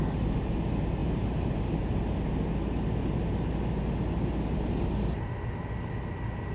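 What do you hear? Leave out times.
Fire trucks' diesel engines running.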